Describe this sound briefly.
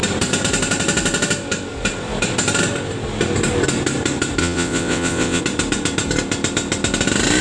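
Vespa Super scooter's two-stroke single-cylinder engine running through an aftermarket BigBox exhaust and being revved.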